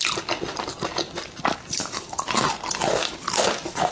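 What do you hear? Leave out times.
Close-up biting and chewing of a piece of filled dark chocolate bar: irregular crisp crunches and snaps throughout, with a few louder cracks.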